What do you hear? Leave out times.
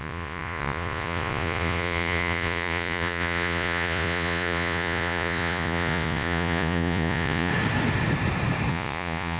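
A vehicle passing.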